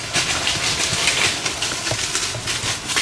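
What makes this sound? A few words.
deer footsteps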